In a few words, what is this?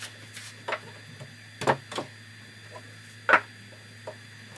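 sandpaper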